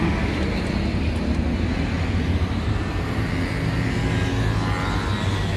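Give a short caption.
Road traffic in a jammed city street: cars running close by at slow speed.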